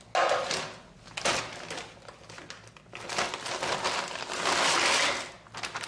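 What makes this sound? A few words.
plastic bag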